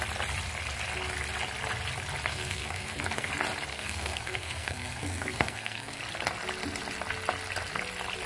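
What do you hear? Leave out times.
Pabda fish shallow-frying lightly in hot oil in a nonstick kadai: a steady sizzle thick with small crackles and spits, while a silicone spatula moves the fish about in the pan.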